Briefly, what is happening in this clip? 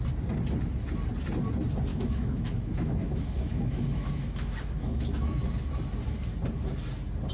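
Cabin rumble of an LNER Azuma passenger train running into a station and slowing, with scattered clicks from the wheels over rail joints and points.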